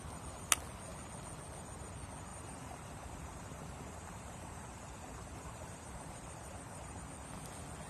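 A steady high insect trill over a low, even background hiss, with one sharp click about half a second in.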